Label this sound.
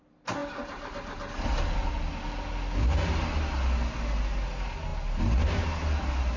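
car engine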